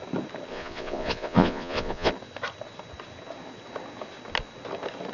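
Irregular knocks and clicks from movement and handling close to a camcorder's microphone, the densest run about one and a half to two and a half seconds in.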